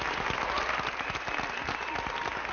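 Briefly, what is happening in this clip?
Wind and road noise on a motorcycle-mounted camera's microphone while riding, a dense crackling rush.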